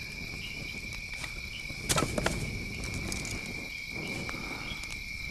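Night insect ambience: crickets trilling steadily on one high note, with two sharp clicks a little over one and a half seconds in.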